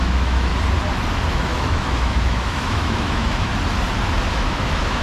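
Steady city street traffic noise with a low rumble underneath.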